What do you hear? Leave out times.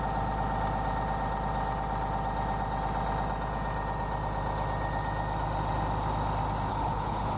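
A Case 2394 tractor's Cummins 504BDT six-cylinder turbo diesel engine running steadily, with a steady high whine over the engine note.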